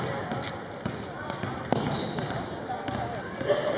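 Basketball bouncing on a hardwood gym floor, heard as a few sharp thumps about two seconds apart, over steady voices and chatter echoing in the hall.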